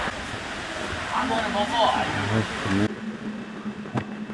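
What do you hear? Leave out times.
Steady rush of a creek with faint voices.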